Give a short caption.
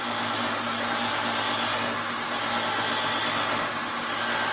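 Stationary woodworking machine running steadily with a constant motor hum while a wooden board is fed across its table.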